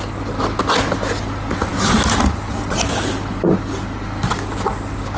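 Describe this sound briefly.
Cardboard laptop box being opened and its packing handled.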